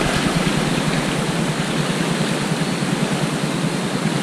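Steady rushing of sea water beside a concrete pier, with no distinct splashes or knocks.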